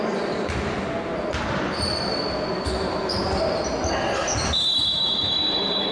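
Basketball bouncing on a hardwood court during live play, with high squeaks from players' sneakers on the floor, one held for about two seconds near the end.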